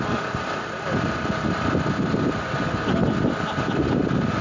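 A steady mechanical hum from a motor or engine, with uneven low-pitched noise swelling and fading beneath it.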